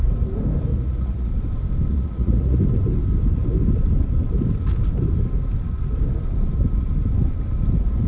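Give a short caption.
Wind buffeting the microphone of a camera on a road bike while riding, mixed with tyre noise on asphalt, as a loud, uneven rumble.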